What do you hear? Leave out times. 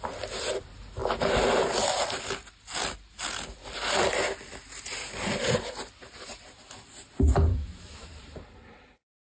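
Handling noise from white-gloved hands turning a corduroy sneaker with a gum rubber sole.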